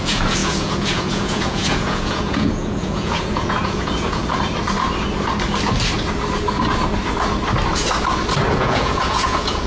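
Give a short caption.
A kitten's claws hooking and rustling on cloth trousers as it climbs a person's leg, giving faint scattered clicks, with a few faint mews from the kitten.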